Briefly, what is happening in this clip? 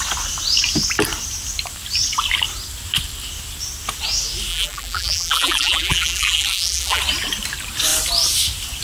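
Birds chirping in many short, quick, falling calls, over a thin steady high whine, with now and then a soft slosh of water from the paddled boat.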